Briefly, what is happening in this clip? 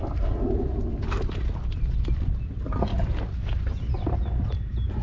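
Birds calling, with short high chirps, over a steady low rumble of wind on the microphone and scattered clicks.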